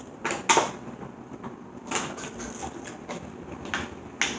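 Eating sounds: a fork clicking and scraping against a plate several times, the loudest click about half a second in.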